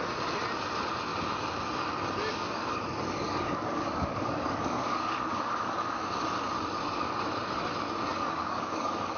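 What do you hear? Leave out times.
Steady outdoor background noise.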